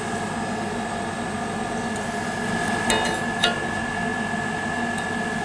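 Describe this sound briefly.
Steady low machinery hum with a faint high-pitched whine running through it, and a few faint clicks and taps scattered across it.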